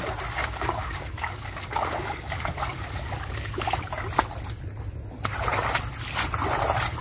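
Wet mud and water sloshing and squelching in short spells, with scattered clicks and knocks over a steady low rumble.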